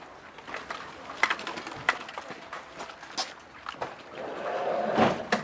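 Footsteps of several police officers walking on a paved garden path, with irregular knocks and clicks from their boots and gear.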